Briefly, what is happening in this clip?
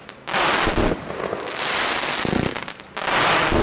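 Wolff Artillery 120-shot compound firework cake firing.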